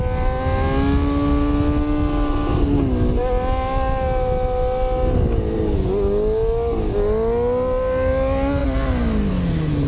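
Sport bike engine under way. Its pitch climbs and drops back about three times as it pulls and shifts, then winds down to a low idle near the end as the bike slows. A low rush of wind and road noise runs under it.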